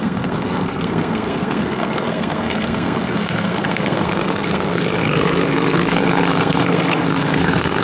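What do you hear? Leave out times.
Sound-fitted model diesel locomotive running with its engine sound, growing louder as the train draws near, over the rumble of model wagon wheels on the track.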